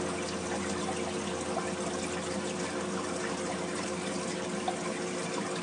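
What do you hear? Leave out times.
Aquarium water running and bubbling steadily from the tank's filter and air bubbles, over a constant low hum.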